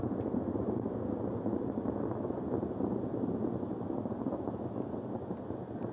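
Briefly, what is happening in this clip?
Proton rocket's first-stage engines heard from far off during ascent: a dense crackling rumble that slowly fades as the rocket climbs away.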